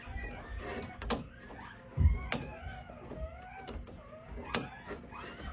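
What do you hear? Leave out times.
Many faint, high squeaks of newborn golden retriever puppies, over small clicks and scrapes of a metal pick prying rollers out of an Epson R2400 printer.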